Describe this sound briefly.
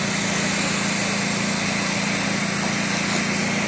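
Pressure washer running steadily: a small engine's constant hum under the hiss of the high-pressure water jet hitting a concrete sidewalk.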